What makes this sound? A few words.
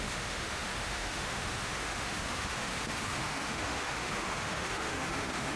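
stream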